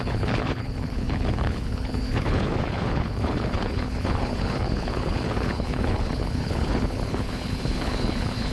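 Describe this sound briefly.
3DR Iris+ quadcopter's four electric motors and propellers humming steadily in flight, heard close up from the camera it carries.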